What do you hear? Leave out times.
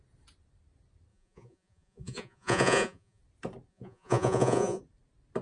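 Rechargeable AA batteries clattering as they are dropped and pushed into a Sea & Sea YS-D2 strobe's battery compartment, in four short bursts of clicks and rattles.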